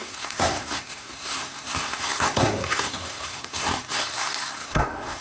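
Plastic air-cushion packaging crinkling as it is squeezed, with four sharp pops as the air pillows burst: one about half a second in, a quick pair near the middle, and one near the end.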